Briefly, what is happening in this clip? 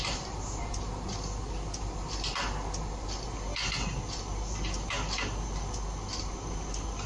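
Scattered light clicks and taps, coming at uneven intervals, over a low steady hum.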